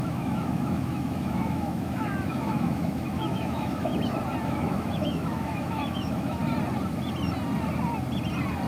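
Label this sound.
birds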